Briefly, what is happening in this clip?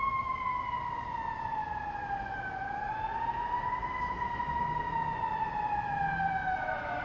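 Fire engine siren wailing.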